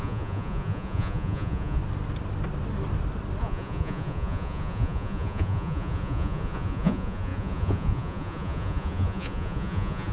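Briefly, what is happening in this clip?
An engine runs steadily with a low, even hum, and a few sharp clicks sound over it.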